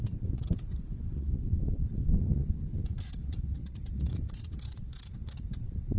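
Vink calving jack being pumped by hand: its ratchet clicks in quick runs, with the chain clinking, as it draws the calf out of the cow in an assisted birth. One run of clicks comes right at the start, and a longer run from about three seconds in.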